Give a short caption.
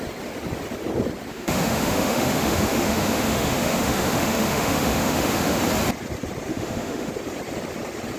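Rushing floodwater of the swollen Narmada river: a steady noise of fast-moving water. Several stretches are louder and hissier, and they cut in and out abruptly.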